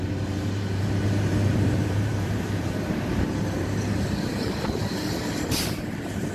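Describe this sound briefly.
Log loader unloading white pine logs from a log trailer.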